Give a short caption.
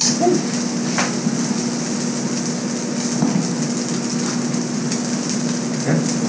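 Cooked rice stir-frying in a metal wok: a steady sizzle, with a metal spoon scraping and clicking against the pan a few times, mostly early on. A steady low hum runs underneath.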